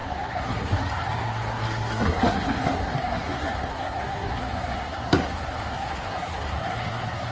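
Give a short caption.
Automated side-loading garbage truck working at the curb.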